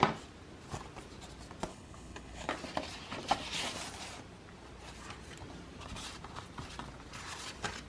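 Handling of art prints and their packaging: soft rustling with scattered light clicks and taps, and two sharp clicks close together near the end.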